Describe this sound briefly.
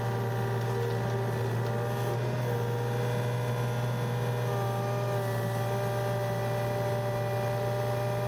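Yanmar VIO35 mini excavator's three-cylinder diesel running steadily under digging load, with a deep engine hum and a hydraulic whine whose pitch shifts as the boom and bucket work.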